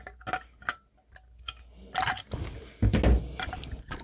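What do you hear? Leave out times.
Scattered clicks, taps and light metallic clinks from handling a steel electrical box while a bare copper ground wire is bent and hooked around its ground screw.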